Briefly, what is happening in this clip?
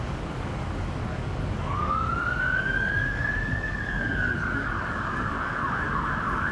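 Fire engine siren winding up in a rising wail.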